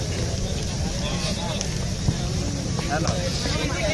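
Distant voices of spectators talking at a football ground over a steady low rumble, with two short sharp knocks a second apart in the second half.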